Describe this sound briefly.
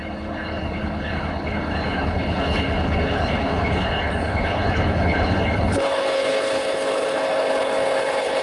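Norfolk Southern SD70ACe diesel-electric locomotives running under power with a steady engine rumble.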